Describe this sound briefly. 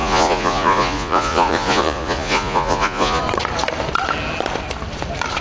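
Irregular, overlapping sharp pops of pickleball paddles hitting plastic balls on many surrounding courts, over a constant murmur of indistinct voices.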